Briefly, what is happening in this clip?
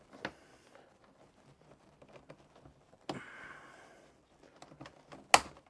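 Pry tool working at the plastic back cover of a Lenovo all-in-one PC to free a stuck corner.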